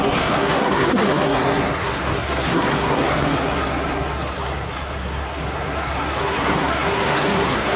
Coastal block, at the seaside, Waves, High tide time, Wave block
Zoom H2n MS+XY